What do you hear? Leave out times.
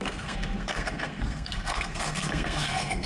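Cardboard box and its paper insert being handled and opened by hand: irregular rustles, scrapes and small clicks.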